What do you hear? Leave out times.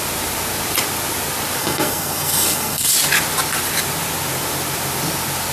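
A few light clicks and taps of a clear acrylic stamp block and a thin plastic sheet being handled on a cutting mat.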